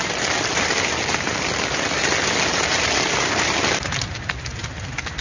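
Rain and sleet falling on a tent: a steady hiss, then from about three and a half seconds in, light scattered ticking of sleet pellets on the tent fabric.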